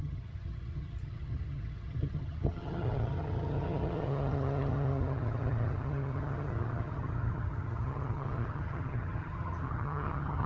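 VW Golf 8 R's turbocharged 2.0-litre four-cylinder through an Akrapovic exhaust, in Race mode: a low rumble, then a sharp click about two and a half seconds in, after which the engine gets louder as the car accelerates, holding steady before easing off near the end.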